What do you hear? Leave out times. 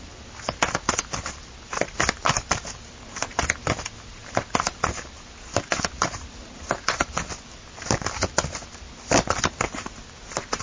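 A tarot deck being shuffled by hand: quick clusters of crisp card snaps and taps, repeating through.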